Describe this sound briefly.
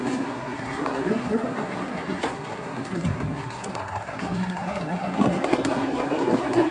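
HO-scale model train running on the layout: a steady electric motor hum that rises and falls, with wheels clicking over the rail joints.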